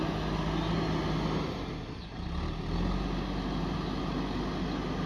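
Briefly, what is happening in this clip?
JCB backhoe loader's diesel engine running under load, its pitch rising and falling as the front bucket digs into and lifts soil.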